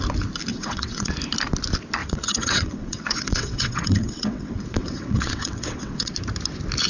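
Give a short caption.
Steel fishing pliers and a jig's hooks and rings clicking and clinking in small irregular bursts as a hook is worked out of a grouper's mouth.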